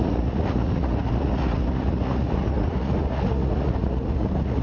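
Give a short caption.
A 1992 Honda CBR250RR's 250 cc inline-four with an aftermarket Musarri exhaust, heard from the rider's chest while riding, with wind rushing over the microphone.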